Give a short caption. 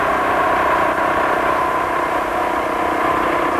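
Hanomag R12 tractor's single-cylinder two-stroke diesel running steadily under load while mowing grass with a finger-bar mower.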